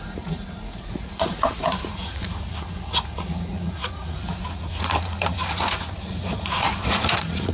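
Scattered sharp clicks and taps, a few close together about one and a half seconds in and more between five and seven and a half seconds, over a low steady hum.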